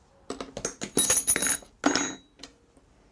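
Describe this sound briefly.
Scattered sharp metal clicks and clinks as a cutter is changed in a Trend T5 plunge router.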